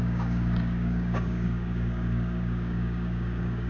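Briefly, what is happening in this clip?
Steady low room hum with even pitched lines, with a few faint clicks.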